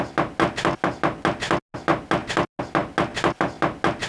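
Rapid, repeated knocking on a door, about four or five knocks a second, with two brief pauses in the middle.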